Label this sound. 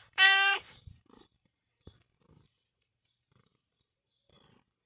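cat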